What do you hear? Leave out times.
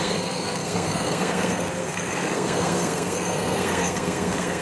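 Reid surface grinder taking a light finish cut on a metal plate with a coarse-grain, soft-bond 46H wheel: a steady grinding hiss over the spindle's hum.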